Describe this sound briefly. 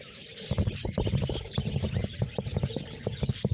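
A flock of budgerigars chattering and chirping all at once: a dense, unbroken mix of quick clicks, chirps and warbling, with a low rumble underneath.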